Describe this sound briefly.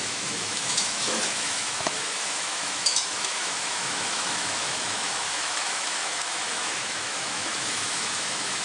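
Freshly added vegetables (eggplant, drumstick and others) frying in a steel wok on a gas stove with a steady sizzle, stirred by hand.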